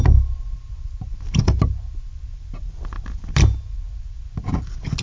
Sound effects > Vehicles
Ford 115 T350 - Cealing light switch
2025, SM57, 2003, Van, A2WS, Tascam, FR-AV2, Ford-Transit, August, Vehicle, Old, France, Mono, 115, Single-mic-mono, 2003-model, T350, Ford